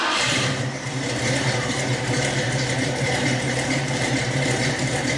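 A steady low mechanical hum, like a motor running, with a faint high whine above it.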